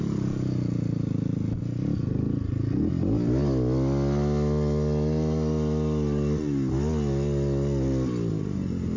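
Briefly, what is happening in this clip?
Honda TRX300EX quad's single-cylinder four-stroke engine, fitted with a White Bros E-series pipe, revved up and down as the throttle is worked. The engine's pitch rises and falls several times.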